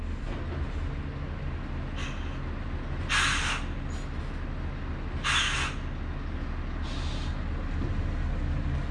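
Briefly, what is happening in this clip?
A sharp knock like a cab door shutting.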